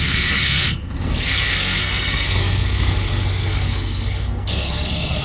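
Steady hiss of rushing air from the job-site hoses over a low machine hum, broken by two short dips about 0.8 and 4.5 seconds in.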